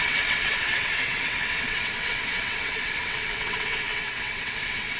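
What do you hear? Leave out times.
390cc kart engine running, heard from the onboard camera, a steady engine note.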